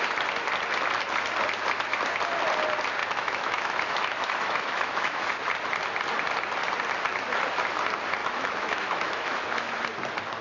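Audience applauding, a dense patter of many hands clapping that dies away near the end, leaving a faint mains hum.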